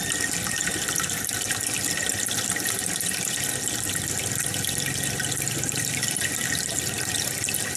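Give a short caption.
Aquarium aeration bubbling steadily, a continuous stream of small bubbles with water trickling and dripping.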